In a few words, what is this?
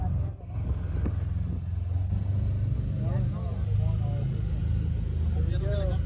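outboard motor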